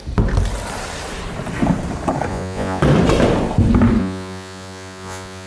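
Tap water running into a plastic bowl of spinach leaves in a stainless-steel sink, with several knocks and clunks as the bowl and leaves are handled.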